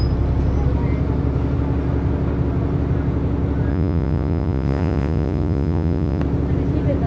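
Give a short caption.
Bus heard from inside the passenger cabin pulling away.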